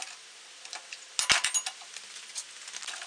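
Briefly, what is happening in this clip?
Rapid clicks and clatter from a fibreglass wheel arch being handled, offered up to a steel wing and clamped with locking pliers.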